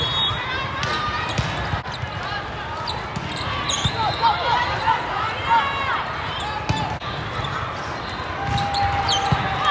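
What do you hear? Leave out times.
Busy indoor volleyball tournament hall: a steady din of many voices from players and spectators, with repeated thuds of volleyballs being hit and short high squeaks of sneakers on the court.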